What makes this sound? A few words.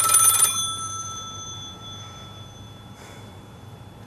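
telephone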